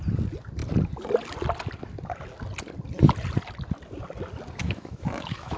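Kayak paddling: the blades dip and splash in the river in irregular strokes, with a few sharp clicks and a steady low rumble under the water noise.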